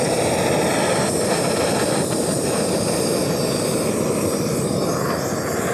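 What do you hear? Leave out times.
Handheld gas torch fitted with a Searzall diffuser, its flame burning with a steady rushing hiss as it sears the surface of a steak.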